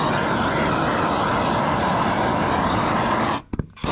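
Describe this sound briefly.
Bernzomatic handheld gas torch burning with a steady hiss as its flame is played over plastic.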